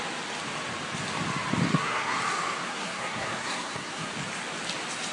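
Steady outdoor breeze noise, with a few soft low thumps about one and a half seconds in.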